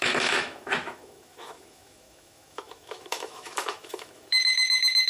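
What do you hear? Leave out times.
Batteries clicking and rattling into the plastic battery compartment of a cheap LCD alarm clock.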